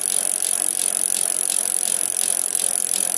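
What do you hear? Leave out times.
Bicycle freewheel hub ticking in an even, quick rhythm as the wheel spins, over a steady high hiss.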